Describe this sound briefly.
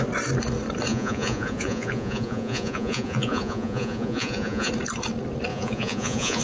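Close-miked wet chewing, slurping and lip-smacking of spicy braised fish, with many short irregular clicks and some crunching. A low steady hum runs underneath.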